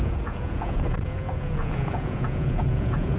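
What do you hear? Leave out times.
Scania coach's diesel engine running steadily with tyre and road noise, heard from inside the cab as the coach goes downhill on a wet road.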